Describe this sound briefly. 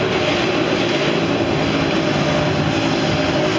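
Motorcycle engines running steadily inside a steel mesh Globe of Death.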